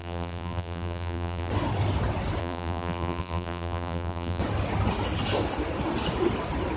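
Terry-cloth towel rubbed by hand over a cloudy plastic headlight lens, polishing it with liquid compound: a faint, steady rubbing.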